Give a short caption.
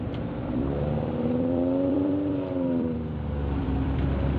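Motor traffic passing close by.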